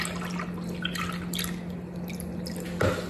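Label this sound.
pouring liquid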